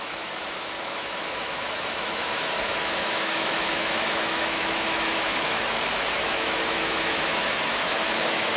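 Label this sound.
city ambience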